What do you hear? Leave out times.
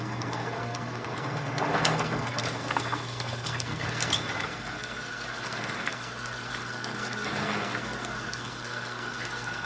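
Belt-driven early-1900s American Tool Works metal planer running, a steady low mechanical hum and clatter from its drive and gearing.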